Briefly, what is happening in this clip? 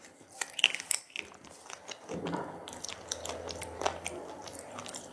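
Square pieces of slate being bitten and chewed: irregular sharp, gritty crunches as the stone snaps and grinds between the teeth.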